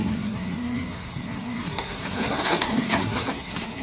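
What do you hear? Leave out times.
Heavy earthmoving machinery's diesel engine running at work.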